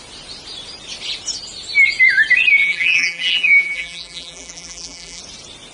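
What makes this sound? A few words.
bird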